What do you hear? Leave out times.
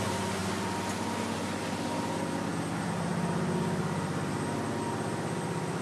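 Motor boat under way: its engines run steadily under a continuous rush of wake water along the hull.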